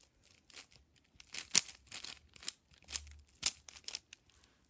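A 5x5 Rubik's cube's plastic layers being turned quickly by hand through a move sequence: a run of sharp clicks and scraping rasps, loudest in the middle.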